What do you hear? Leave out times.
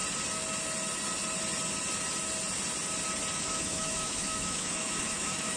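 Loud, steady aircraft turbine noise on an airport apron: a held whine with several steady tones over a strong rushing hiss, with no change in pitch or level.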